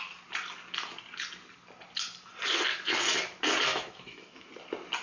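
A person biting into and chewing a potato-starch-coated fried chicken drumstick, heard as a string of short, sharp mouth sounds. The loudest bites come close together a little past the middle.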